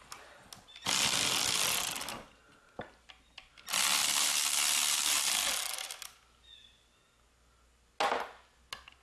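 Cordless impact driver with a Torx bit running in bursts, backing out the bolts of a Ford 6.0 Powerstroke oil cooler housing: a burst of about a second and a half, a longer one of about two seconds, and a short one near the end.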